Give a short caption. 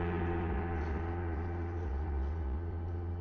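Concert band ringing out after a loud peak.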